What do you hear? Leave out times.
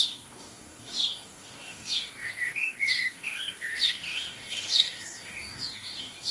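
Small garden songbirds chirping and twittering: a dense run of short, high calls.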